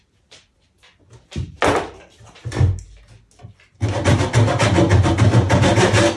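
A wide metal painting scraper worked against a red-painted wooden board: a sharp knock about two seconds in, then from about four seconds in a steady, rasping scrape of the blade across the paint for a couple of seconds that stops abruptly.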